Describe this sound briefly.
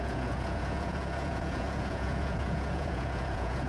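Fishing boat's engine idling, a steady low drone with an even hum that does not change.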